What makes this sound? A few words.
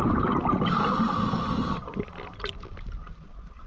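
snorkel breathing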